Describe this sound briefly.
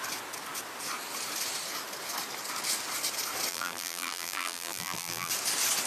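An American Staffordshire terrier puppy and a bull terrier puppy play-wrestling in snow.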